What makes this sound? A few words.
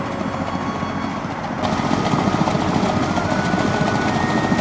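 boat engine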